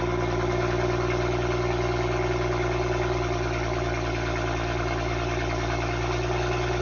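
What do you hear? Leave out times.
BMW M235i's N55 turbocharged straight-six doing a factory cold start.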